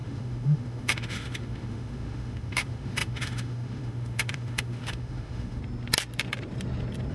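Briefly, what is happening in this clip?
Beads clicking lightly and irregularly as they are handled and threaded onto clear elastic cord.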